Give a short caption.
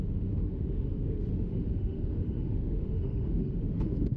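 Boeing 737-700 cabin noise heard over the wing: a steady loud rumble of its CFM56 engines and airflow.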